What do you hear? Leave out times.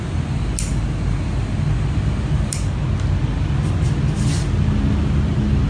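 Scissors snipping bonsai wire.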